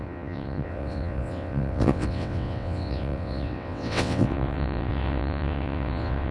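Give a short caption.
Outdoor ambience beside railway tracks.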